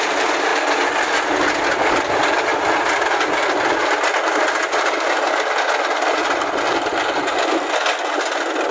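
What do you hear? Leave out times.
A Massey Ferguson tractor on steel half-tracks driving along, its engine running under a dense clanking of the steel track plates.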